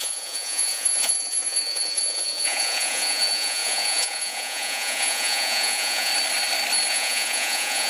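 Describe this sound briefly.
Tyco US1 slot-car trucks' small electric motors whirring as they run around the plastic track.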